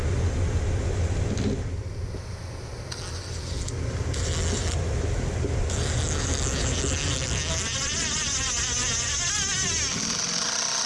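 DeWalt cordless drill driving a screw through a conduit strap into fiber-cement siding. The motor whine wavers in pitch through the second half and cuts off abruptly near the end, over a steady low rumble.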